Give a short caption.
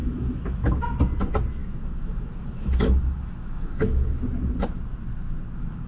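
Low, steady rumble of a car on the move, with a handful of sharp clicks and knocks scattered through it.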